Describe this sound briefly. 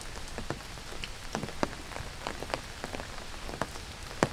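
Steady rain falling, with many close drops tapping sharply at irregular moments over the even hiss.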